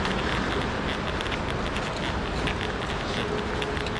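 Footsteps on a stone-tiled floor, several a second, over a steady low rumbling hum of a large station hall.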